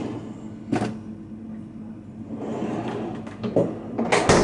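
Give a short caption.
A refrigerator's door and pull-out bottom drawer being opened and shut.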